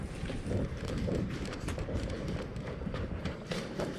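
Quick running footsteps on a concrete floor, heard close up with many short knocks.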